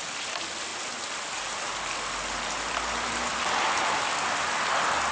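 A steady rushing noise, like water or leaves in the wind, swelling slightly about three and a half seconds in, with one short sharp tick near the start.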